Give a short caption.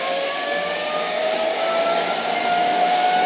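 Homemade jet engine being spun by compressed air: a loud steady rush of air.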